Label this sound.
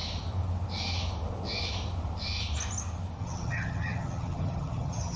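bird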